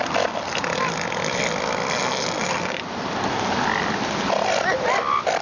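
Female northern elephant seal calling with her mouth open as a bull mounts her, the protest calls a cow gives during mating, over a steady rushing background.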